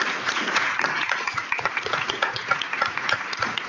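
Audience applauding: many hands clapping together.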